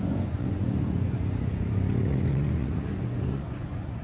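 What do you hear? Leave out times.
Street traffic.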